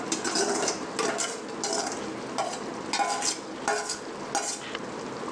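A steel ladle scraping and clinking against a stainless-steel bowl as marinated mushrooms are pushed off it into a pot of cooking masala, over a steady sizzle from the pot. The scrapes come irregularly, every half second or so, and a couple near the middle ring briefly like metal.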